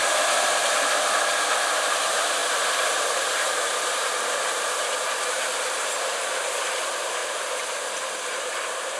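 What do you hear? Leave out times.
Case IH Steiger 370 HD articulated four-wheel-drive tractor pulling an Ecolo-Tiger 870 disk ripper through corn stalks: a steady diesel engine under tillage load mixed with the rush of discs and shanks in the soil.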